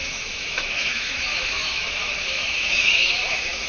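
Electric 1/10-scale RC touring cars running laps, their motors giving high-pitched whines that rise and fall as the cars accelerate and brake.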